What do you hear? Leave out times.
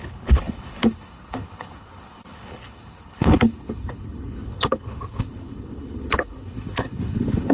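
Axe chopping and splitting firewood on a chopping block.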